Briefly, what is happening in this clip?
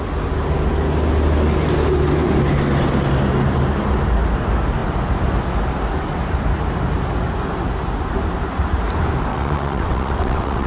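River water rushing steadily over shallow rapids.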